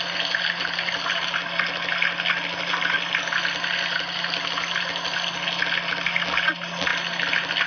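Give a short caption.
Water running steadily, an even hiss with a low steady hum underneath.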